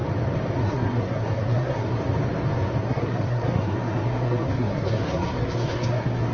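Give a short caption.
Kitchen range-hood exhaust fan running with a steady hum. A few light clicks come.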